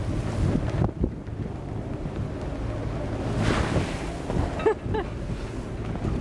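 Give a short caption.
Strong wind, gusting to about 35 knots, buffeting the microphone while rough sea breaks and splashes against a motoring sailing yacht's hull, with the yacht's engine running underneath.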